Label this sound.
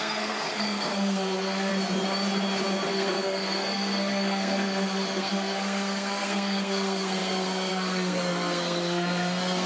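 sander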